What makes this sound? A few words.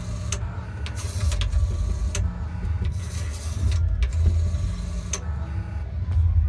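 rotary phone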